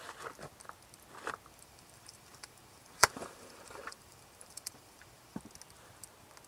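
Handling noise from a canvas food bag and its twine being untied and opened on a wooden bench: cloth rustling with light knocks, and one sharp click a little past two and a half seconds in.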